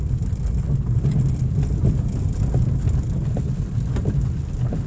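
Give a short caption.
Inside a car's cabin on a gravel track in the rain: a steady low rumble of tyres and engine.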